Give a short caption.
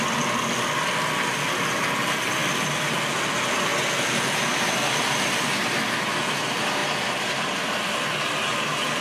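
Model railway trains running on the track.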